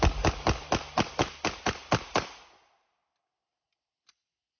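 Springfield Armory Echelon 9mm striker-fired pistol fired in a rapid string of about a dozen shots, roughly five a second, stopping about two and a half seconds in.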